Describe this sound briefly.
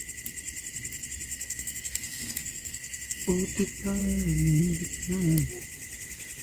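Crickets chirring steadily in a high, even chorus.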